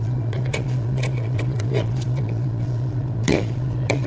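Light metallic clicks of steel screwdriver bits and nut-driver sleeves from a Husky 15-in-1 screwdriver being handled, fitted together and set down on a hard countertop, with one louder click about three and a half seconds in. A steady low hum runs underneath.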